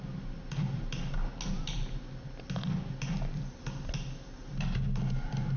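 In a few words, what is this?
computer mouse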